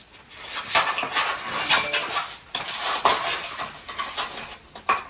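Hands opening a small cardboard product box: scattered crinkles, scrapes and light clicks of the packaging.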